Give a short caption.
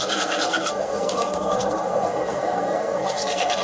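Teeth being brushed with a manual toothbrush: bristles scrubbing over the teeth in several spells of quick strokes with short pauses between.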